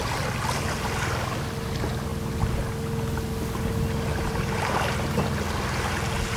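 Small crab boat's outboard motor idling steadily, a low rumble with a held hum, while wind buffets the microphone. A few faint knocks, one louder near the end.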